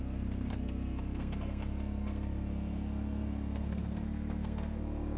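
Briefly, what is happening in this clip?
Polaris Sportsman 850 ATV's parallel-twin engine revving up and pulling steadily under load as it pushes a snow plow.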